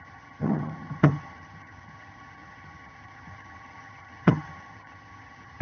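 Three sharp knocks, each with a low thud: a loud one about a second in, a second loud one past the middle, and a softer one soon after, with a brief rustle just before the first. A faint steady electrical hum runs beneath them.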